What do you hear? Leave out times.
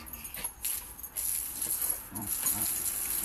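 Corgi barking at a water jet from a hose nozzle: repeated short, sharp barks at irregular intervals.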